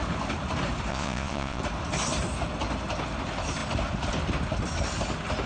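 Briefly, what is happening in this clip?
Freight wagons (tank containers, a tank car and boxcars) rolling past, their steel wheels clacking over the rail joints.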